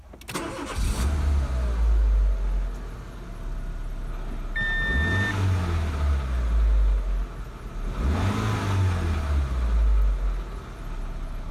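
Renault K4M 1.6-litre 16-valve four-cylinder petrol engine cranked and catching about half a second in, then revved up a couple of times and settling to idle near the end. A short dashboard warning beep sounds about four and a half seconds in.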